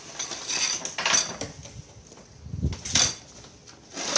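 Metal spoons clinking and scraping against ceramic plates and bowls during a meal. There are several sharp clinks, and a duller knock about three seconds in as a plate of rice is set down on a wooden slat table.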